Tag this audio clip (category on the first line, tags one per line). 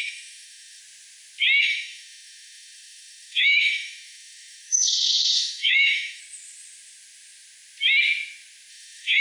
Sound effects > Animals
birds
birdsong
nature
nuthatch